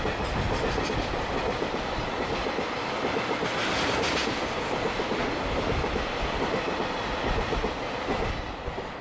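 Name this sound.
freight train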